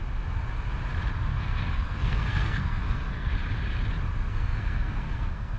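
Wind rushing over the camera's microphone in paragliding flight: a steady low rumble with a hiss that grows brighter for about a second, one and a half seconds in.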